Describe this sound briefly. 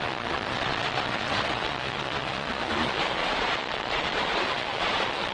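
Fast stream rushing over rocks, with a man splashing through the water.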